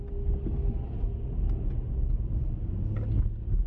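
Road and engine rumble inside a moving car's cabin, a steady low drone, with a faint steady tone over the first couple of seconds.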